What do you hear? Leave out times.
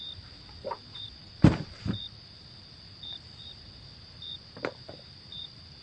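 Night insects.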